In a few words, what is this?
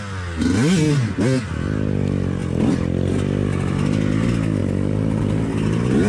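dirt bike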